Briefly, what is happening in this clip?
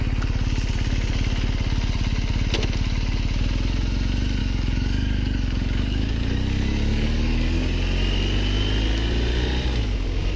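BMW R 1250 GS Adventure's 1254 cc boxer twin running while riding at low speed, with a steady low rumble underneath.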